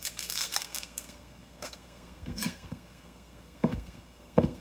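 Kitchen knife cutting imitation crab sticks on a plastic cutting board: scattered light taps and clicks, then two firmer knocks of the blade on the board near the end.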